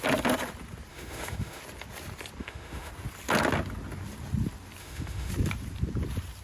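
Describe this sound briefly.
River stones clacking together as they are picked out of the gravel by hand and dropped into a bucket.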